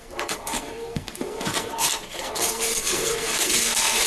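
A bird cooing: short, low, level notes repeated several times. Over it come the clicks and rustles of a cardboard gift box being handled, the sharpest click near the end.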